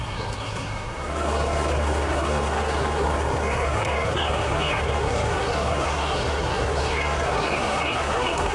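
Steady rushing noise of a flowing trout stream, stepping up in level about a second in, with small birds singing short, repeated chirping phrases over it.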